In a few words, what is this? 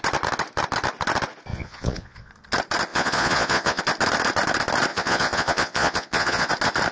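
rifle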